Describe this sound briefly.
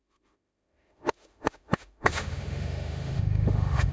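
Car tyre slowly rolling over and crushing a run of objects, among them corn puff snacks, an egg and glass marbles, with crunching, crackling and scraping over a low rumble of tyre and engine. The sound breaks off abruptly between clips.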